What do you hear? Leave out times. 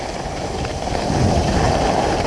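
Skis running down a groomed piste: the scrape and hiss of ski edges on packed snow, mixed with wind rushing over the action-camera microphone, swelling and easing in surges as the skier turns.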